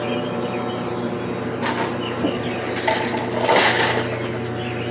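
Metal wire cage trap clinking and rattling as it is handled and pulled out, with a few short rattles, the loudest just under four seconds in. Under it runs a steady mechanical hum.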